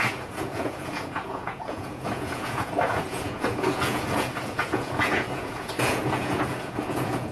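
Wire dog crate rattling and clicking irregularly as a Norfolk terrier puppy in a plastic Elizabethan cone collar shifts about inside, the cone knocking and scraping against the bars and bedding; the loudest clatter comes about five and a half seconds in.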